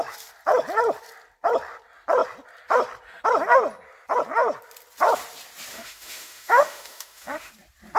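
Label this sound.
dog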